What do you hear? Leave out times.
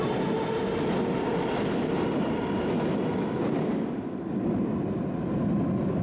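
Moscow Metro train pulling out of the station.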